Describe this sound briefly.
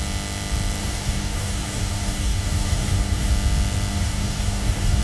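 Steady electrical hum and static from an open audio line, several steady tones over a low rumbling noise.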